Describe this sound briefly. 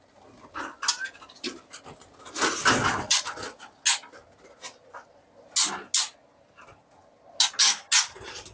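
Irregular bursts of rustling and flapping inside a wire-mesh aviary as a man moves about with a scoop net and young white-rumped shamas flutter around him.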